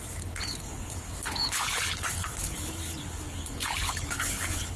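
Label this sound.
water splash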